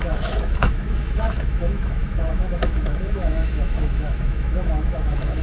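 Sharp clicks of a plastic charger housing and its circuit board being handled as the board is seated in the case. The loudest click comes about half a second in and another about two and a half seconds in, over a steady low hum.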